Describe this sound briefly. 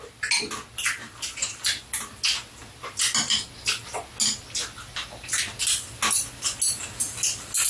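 Metal chopsticks and spoons clicking and tapping against bowls during a meal.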